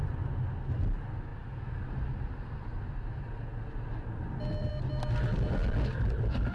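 Car cabin noise while driving fast on a highway: a loud, steady low rumble of tyres and engine. About four and a half seconds in, a couple of short steady tones sound over it.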